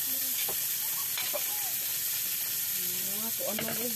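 Pot of misua noodle soup cooking on the stove: a steady hiss, with a few light clicks.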